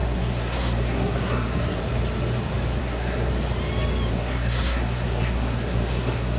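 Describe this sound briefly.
Outdoor crowd ambience over a steady low mechanical hum.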